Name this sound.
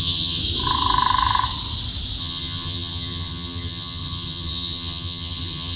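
frog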